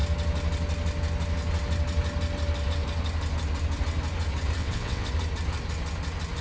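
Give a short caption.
Boat engine idling steadily, mostly a low, even hum.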